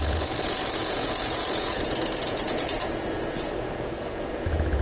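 Yaesu FT-991's internal automatic antenna tuner relays chattering in rapid clicks while it searches for a match on 17 metres, stopping about three seconds in. The long search is a sign that it struggles to tune the long wire on this band.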